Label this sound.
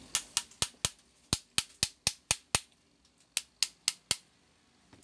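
knocking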